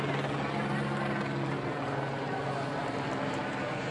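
Steady low drone of a helicopter hovering overhead, with crowd noise beneath it.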